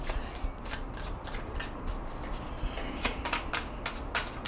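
Tarot cards being shuffled and handled by hand: a quiet run of short, irregular card clicks, a few each second.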